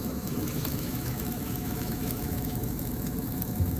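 Tuna croquettes frying gently in a little olive oil in a nonstick skillet: a steady, soft sizzle without much popping, with a faint steady hum underneath.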